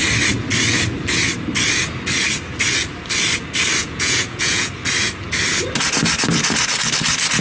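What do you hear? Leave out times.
Sandpaper rubbing by hand over a plastic tool housing.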